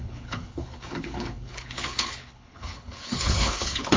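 Light knocks, rattles and rubbing as a UPS's circuit board is handled inside its steel chassis, busiest about three and a half seconds in, with a low steady hum underneath.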